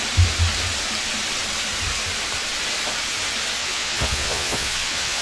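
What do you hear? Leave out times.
Rushing water of a waterfall.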